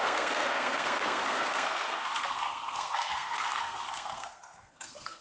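K-Line O-27 gauge toy steam locomotive and freight cars running on three-rail track, a steady rattling rush that drops away about four and a half seconds in, leaving a few light clicks.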